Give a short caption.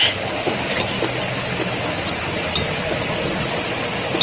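Metal spoon clinking and scraping now and then against a ceramic bowl while eating, a few short light clicks spread out over a steady hiss.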